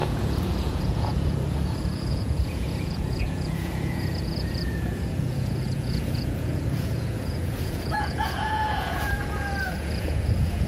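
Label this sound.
rooster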